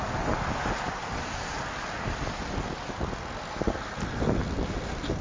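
Wind buffeting the microphone of a camera on a moving recumbent racing trike, over the road noise of its tyres on wet pavement in the rain. The noise is steady and flutters in level.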